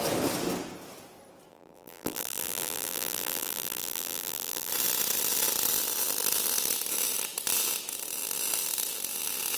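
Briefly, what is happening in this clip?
MIG/MAG welding arc running along the joints of a steel angle-profile frame.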